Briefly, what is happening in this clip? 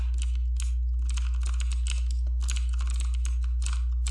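Continuous fast typing on a computer keyboard: a dense run of key clicks with brief gaps now and then, over a steady low hum that is louder than the typing.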